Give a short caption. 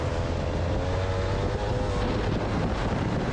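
Two-stroke kart engine heard onboard, its pitch repeatedly rising as it accelerates and dropping back as it slows for corners.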